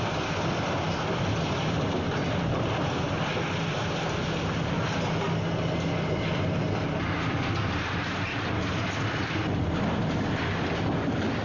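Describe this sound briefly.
High-reach demolition excavator working: its engine and hydraulics run loudly while the crusher on the boom breaks up concrete and steel and rubble pours down, making a continuous dense clatter.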